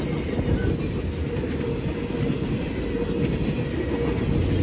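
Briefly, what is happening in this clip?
Freight train of tank cars and covered hopper cars rolling past at close range: a steady heavy rumble of steel wheels on the rails, with a faint steady ringing tone over it.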